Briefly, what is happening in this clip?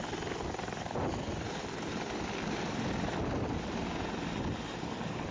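Bell 412EP helicopter hovering and moving low and close, its twin-turboshaft engines and four-blade main rotor running steadily.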